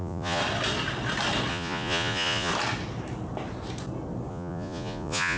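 Hands working on a removed car seat: rustling and scraping against its cover and frame for a couple of seconds, then a few scattered clicks, with a sharper knock near the end.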